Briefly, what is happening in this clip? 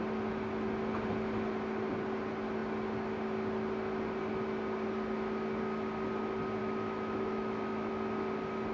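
JR 205 series electric train running, heard from inside the car: a steady motor and gear hum over rolling wheel noise.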